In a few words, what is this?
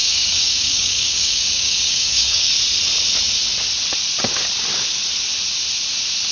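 insects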